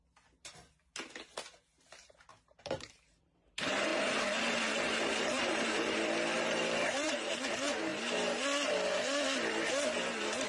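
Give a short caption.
A few light knocks and clatters.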